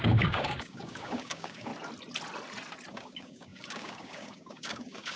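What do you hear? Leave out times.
Water sloshing and lapping against an outrigger boat's hull in irregular splashes, with occasional short knocks.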